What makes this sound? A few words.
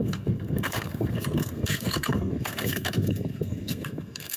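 metal parts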